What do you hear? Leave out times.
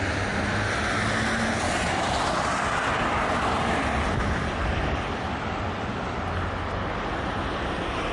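City street traffic: engines running in a steady rumble.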